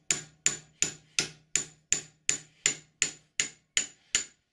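Steel hammer tapping a metal drift against a part held in a bench vice, driving a pin home. It lands about 14 evenly spaced blows at just under three a second, each a sharp metallic tap with a short high ring.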